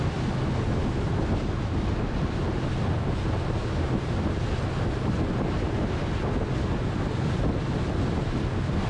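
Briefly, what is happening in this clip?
Steady wind noise on the microphone over rushing water, with a constant low drone, from a boat under way.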